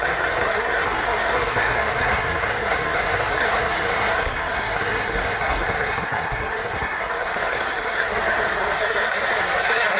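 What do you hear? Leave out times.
Office chair casters rolling fast over asphalt while the chair is towed behind a golf cart, mixed with wind noise.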